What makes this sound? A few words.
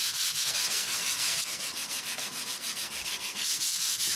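sandpaper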